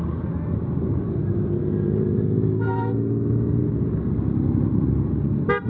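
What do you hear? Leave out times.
A procession of motorcycles, Honda Valkyrie flat-six cruisers and V-twin cruisers, rides past at low speed one after another.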